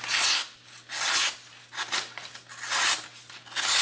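A small household kitchen knife slicing through a sheet of hand-held paper, about five rasping cutting strokes roughly a second apart. The blade is still fairly sharp but struggles in places to cut the paper.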